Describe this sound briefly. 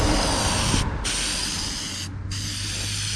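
Aerosol spray-paint can hissing as it sprays paint onto a panel, in long bursts with short breaks between them.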